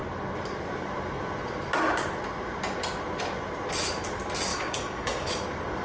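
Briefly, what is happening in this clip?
Hand socket ratchet clicking in short, irregular runs while bolts on a motorcycle exhaust are tightened, with a few louder single metal clicks.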